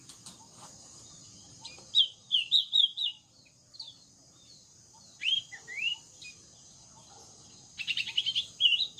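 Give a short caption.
Common iora (cipoh) singing actively, close by: bursts of quick, high whistled and chirping phrases that sweep up and down, with short pauses between them. A steady high hiss runs underneath.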